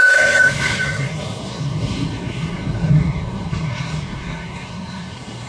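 Small HDZero Lightswitch V2 FPV drone's motors and propellers whining in flight, the pitch wobbling with throttle. The whine is loudest in the first second or so and then grows fainter and wavers as the drone flies off.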